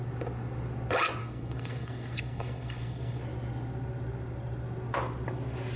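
Triangular file rasping against a penny to cut notches through the copper plating: a few light scrapes, one loud stroke about a second in and another near the end, over a steady low hum.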